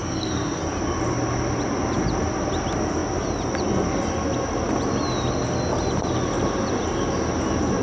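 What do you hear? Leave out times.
Rural ambience: a steady high insect drone.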